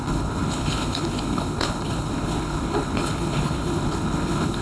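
Lipstick cases handled in gloved hands: a few light clicks and taps, and one sharp click a little over one and a half seconds in, over a steady background hiss.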